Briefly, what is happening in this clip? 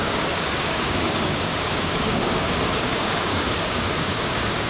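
Rain falling steadily in a thunderstorm, an even, unbroken hiss with no distinct thunderclap.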